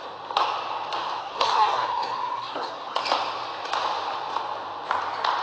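Badminton rally: rackets striking a shuttlecock back and forth, sharp cracks roughly two a second over a steady hall background.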